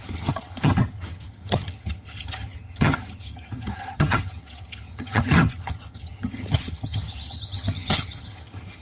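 Handling noises: half a dozen separate dull thumps and knocks as a log is shifted on a wooden sawhorse and chainsaws are set down and picked up, with footsteps on grass. A brief run of rapid high ticking comes near the end.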